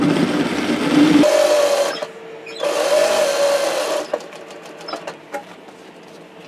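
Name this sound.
sewing machine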